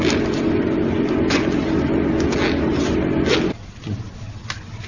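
Steady electrical hum from a radio-frequency plastic welding machine that cuts off suddenly about two thirds of the way in. Over it come the crinkles and light taps of a clear PVC bag being handled on the machine table.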